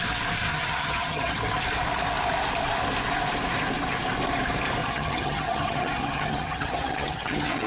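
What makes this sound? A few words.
running water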